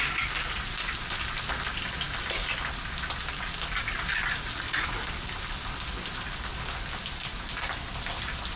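Eggs and bacon frying on a hot soapstone pizza-grill stone, a steady sizzle with scattered sharp crackles and pops.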